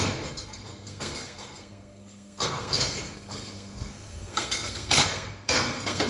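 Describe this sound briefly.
Steel headlock feed barriers clanking and rattling again and again as cows move their heads in them while eating hay.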